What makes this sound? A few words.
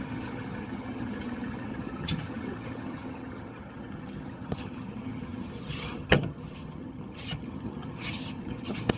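car engine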